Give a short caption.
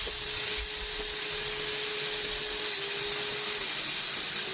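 Chicken pieces deep-frying in a pot of hot oil, a steady, even sizzle.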